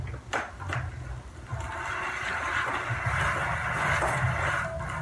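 BMX bike pedalled in place: a couple of sharp clicks in the first second, then a steady whirring hiss of the chain and spinning wheel from about two seconds in.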